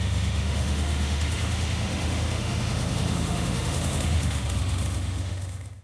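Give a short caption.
Engine of a 1955 Chevrolet hot rod rumbling steadily as the car drives slowly past, with a deep, lumpy exhaust note.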